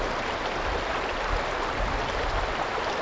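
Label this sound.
deep frying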